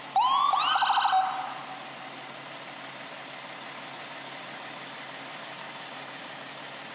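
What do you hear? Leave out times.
Fire truck's diesel engine idling.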